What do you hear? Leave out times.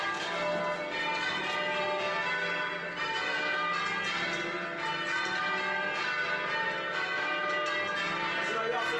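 A ring of eight church bells, tenor about 20 cwt in the key of D, being change rung: the bells strike in steady succession in a continuous stream, their ringing overlapping.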